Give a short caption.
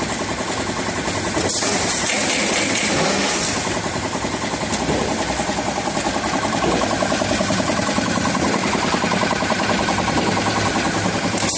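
Corrugated-carton stitching machine running, its stitching head driving wire staples in a fast, rhythmic clatter.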